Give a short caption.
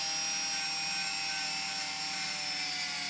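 Small high-speed rotary tool with a sanding drum sanding a laminated plywood saw handle. It makes a steady high motor whine whose pitch sags slightly now and then, over the rasp of the drum on the wood.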